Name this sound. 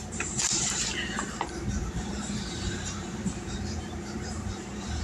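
paper page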